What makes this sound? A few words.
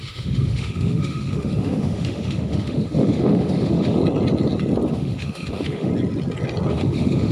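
bicycle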